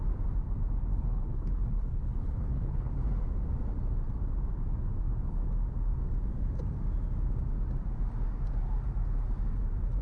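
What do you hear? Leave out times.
A car driving at steady speed: a constant low rumble of road and engine noise.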